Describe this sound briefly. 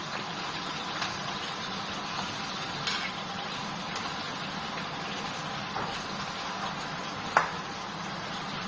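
Black cumin and chillies frying in hot mustard oil in a frying pan: a steady sizzling hiss with occasional sharp pops.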